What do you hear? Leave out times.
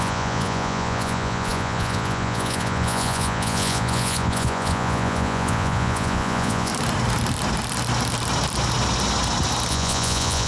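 Cicada buzzing in the grip of a cicada killer wasp, an uneven rattling buzz.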